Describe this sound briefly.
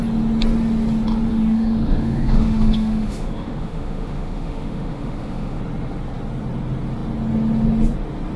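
Vehicle engine and road noise during a drive down a mountain road.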